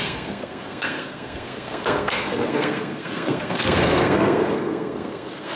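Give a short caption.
Elevator's metal mesh cab gate being opened by hand at the landing: a series of sharp latch and interlock clicks and metal clatter.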